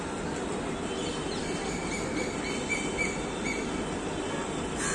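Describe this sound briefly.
Steady outdoor background hum.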